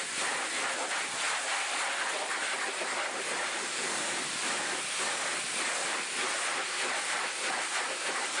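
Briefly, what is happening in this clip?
A pressure washer sprays a jet of water against an alloy wheel and its tyre. It makes a steady, loud hiss whose tone shifts as the jet moves over the wheel.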